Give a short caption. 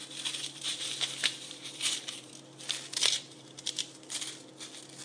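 Silver-tone beaded stretch bracelets clinking and rattling as they are handled close to the microphone.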